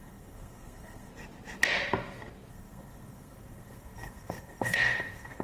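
Kitchen knife cutting through a peeled potato and striking a wooden cutting board: two sharp knocks about three seconds apart, with a few lighter taps.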